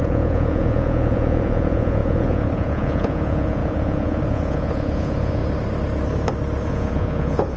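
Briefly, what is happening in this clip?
Komatsu WB140 backhoe loader's Yanmar four-cylinder turbo diesel running under load.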